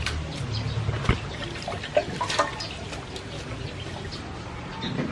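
Water splashing and dripping as handfuls of leafy greens are swished and lifted out of a metal basin of water, with a few sharp splashes in the first three seconds.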